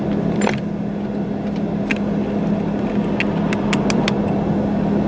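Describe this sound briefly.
Steady hum of an idling vehicle.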